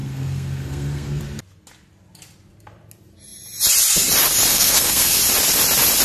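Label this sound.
spray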